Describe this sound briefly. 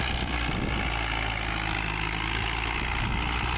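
Diesel engines of a Mahindra Arjun 555 DI tractor and a JCB 3DX backhoe loader running steadily at working speed.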